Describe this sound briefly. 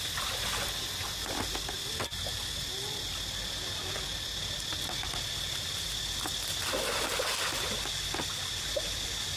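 Water splashing and trickling in several short bursts as macaques swim and scramble in and out of a stone-walled pool.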